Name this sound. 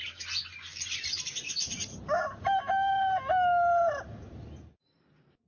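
budgie chicks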